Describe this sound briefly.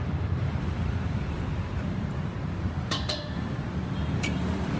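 Steady street ambience of road traffic.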